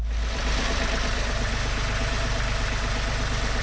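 Boat's diesel engine starting up and running with a steady, even beat. Air is being bled from its fuel system because its revs had been dying.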